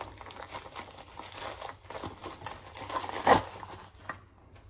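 Plastic packaging of a small mail-order item crinkling and crackling as it is handled and torn open by hand, with the loudest crackle about three and a half seconds in. The handling stops a little after four seconds.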